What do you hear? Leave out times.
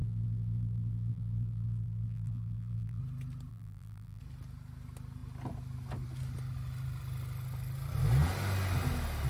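VW Scirocco four-cylinder petrol engine idling steadily.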